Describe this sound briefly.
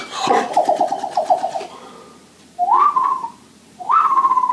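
Solo beatboxing.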